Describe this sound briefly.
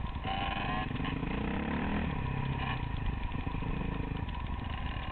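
Dirt bike engine running under way, its revs rising and falling as the rider works the throttle on a rough trail.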